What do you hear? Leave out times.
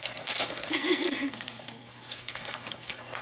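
Glossy paper gift bag crinkling and rustling as a child's hands dig into it and tip it out, in a run of short crackles.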